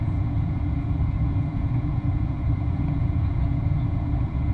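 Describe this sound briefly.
Steady cabin rumble of a Boeing 737-800 descending, heard at a window seat beside the wing and engine: the CFM56-7B turbofans and the airflow over the fuselage, with a few faint steady tones on top.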